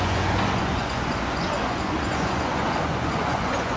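City street traffic noise, a steady even rumble and hiss of passing vehicles. A low engine hum fades out about half a second in.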